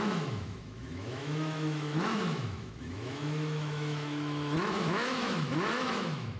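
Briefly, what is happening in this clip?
1986 Suzuki GSX-R 1100's air/oil-cooled inline-four, breathing through pod filters and a Kerker four-into-one exhaust, revved with a run of quick throttle blips and two brief holds at raised revs.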